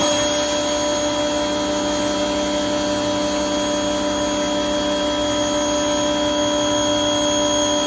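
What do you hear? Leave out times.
Small electric pressure washer's motor and pump running with a steady whine while the wand sprays.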